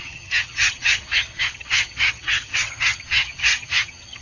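Hand sprayer pumped or squeezed rapidly, giving short hissing spurts of mist about four a second, stopping near the end.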